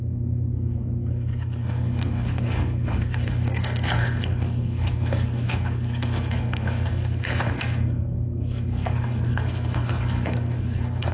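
Small hard items being handled and set into a padded zippered carrying case: scattered light clicks and rustles, with a few sharper taps around the middle. A steady low hum runs underneath.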